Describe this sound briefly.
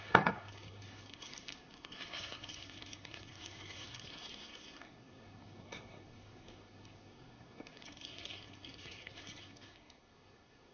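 Chocolate sprinkles (hagelslag) pouring from their box onto bread, a fine rattly hiss in two spells.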